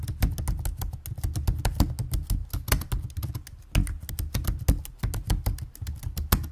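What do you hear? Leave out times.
Fast, continuous typing on a laptop keyboard: a dense run of key clicks.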